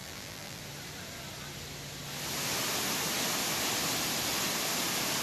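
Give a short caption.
Artificial rock waterfall pouring onto boulders into a pool.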